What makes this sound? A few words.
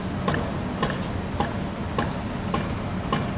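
ticking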